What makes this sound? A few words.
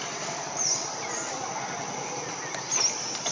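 insects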